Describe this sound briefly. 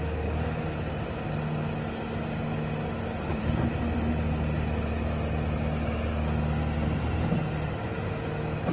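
2020 Bobcat S570 skid steer's diesel engine running steadily, its note swelling and easing as the hydraulics raise and tilt the loader bucket.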